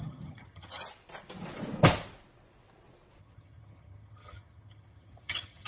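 Kitchen cupboard and cookware handling: a stainless steel pot lid being taken out among a few knocks and clatters. The loudest is a sharp knock about two seconds in, followed by two light clicks near the end.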